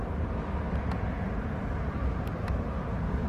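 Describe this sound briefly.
Steady, distant rumble of a Cessna 680 Citation Sovereign's twin turbofan engines as the business jet climbs away after takeoff.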